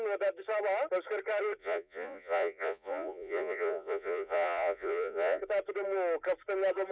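Speech only: one voice talking steadily, with only brief pauses.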